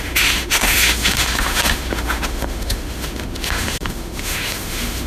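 Paper rustling as book pages and loose sheets are handled and turned. It is busiest in the first two seconds, then quieter with a few light clicks and one sharp click just before four seconds in.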